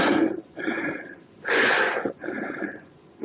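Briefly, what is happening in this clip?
A man breathing hard through deep in-and-out breaths.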